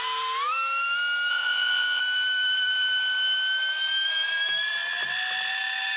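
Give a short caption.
Brushless motor of an 8S RC car spinning up with no pinion and no load, sounding a little funky.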